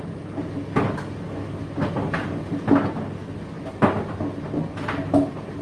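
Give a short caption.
Indesit IDC8T3 condenser tumble dryer running.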